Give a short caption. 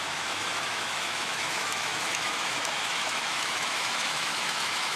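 Metal-wheeled O-gauge model freight cars rolling past on three-rail track: a steady rolling rumble and rattle.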